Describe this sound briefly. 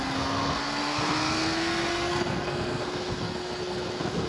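Sport motorcycle engine heard onboard at speed on a race track, with wind rushing over the microphone.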